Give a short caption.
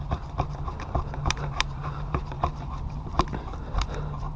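Estwing tomahawk's blade shaving curls off a wooden stick to make feather sticks: many short, irregular scraping strokes and sharp clicks, over a steady low hum. The edge is dull and needs a sharpen.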